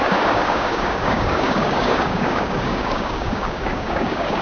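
Steady rush of sea waves with wind blowing on the microphone.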